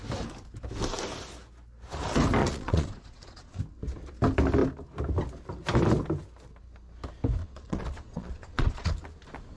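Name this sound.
footsteps and thuds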